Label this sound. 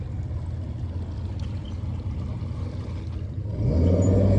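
engine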